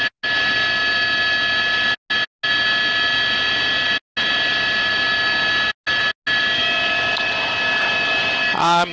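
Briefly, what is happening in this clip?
News helicopter engine and cabin noise: a steady hiss carrying a high whine of several pitches.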